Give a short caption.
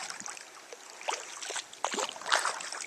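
Kayak paddle strokes through river water, irregular splashes and drips over a steady wash of water.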